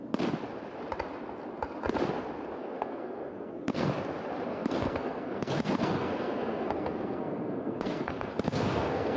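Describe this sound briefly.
Professional aerial fireworks display.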